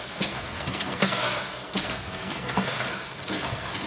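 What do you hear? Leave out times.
Letterpress platen printing press running.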